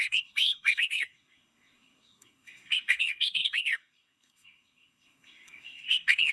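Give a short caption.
Red-whiskered bulbul singing.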